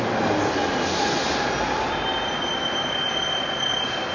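Vintage Ezh3 and Em-508T metro cars rolling and slowing over the rails, with continuous running noise. A thin, high, steady squeal sets in about two seconds in and stops shortly before the end.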